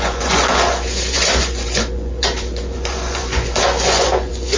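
A box of plastic wrap being fetched and handled: scattered rustling and crinkling with a few light knocks.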